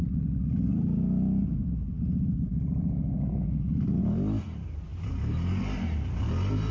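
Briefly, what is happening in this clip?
Can-Am ATV's V-twin engine revving up and down as it churns through deep water.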